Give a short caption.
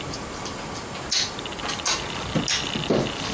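Close-up eating noises: a series of sharp, wet mouth clicks and smacks from chewing and licking fingers, irregularly spaced.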